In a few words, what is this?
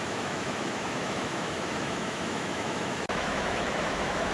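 river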